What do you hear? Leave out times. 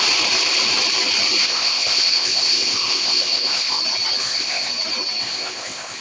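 Food processor running as it blitzes salt with fresh herbs, a gritty churning with a steady high motor whine.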